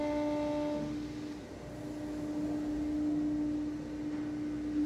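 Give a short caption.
Flatbed CNC router running: a steady whine over a rushing, vacuum-like noise.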